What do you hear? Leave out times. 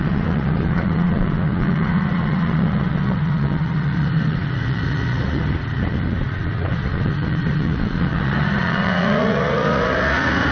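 Motorcycle engine running under way.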